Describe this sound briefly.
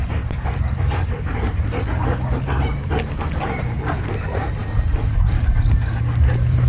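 Young greyhounds panting as they play close by, over a low rumble on the microphone.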